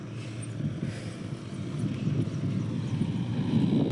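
Low rumbling wind and riding noise on the microphone of a camera carried on a moving bicycle, steady but uneven, growing a little louder toward the end.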